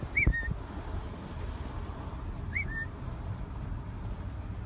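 A person whistling a short two-part call three times, each a quick rising-and-falling note that drops to a brief lower one, over the steady low rumble of a moving car. A low bump sounds with the first whistle.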